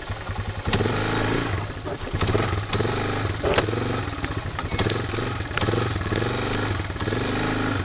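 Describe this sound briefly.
ATV engine running under way over rough trail ground.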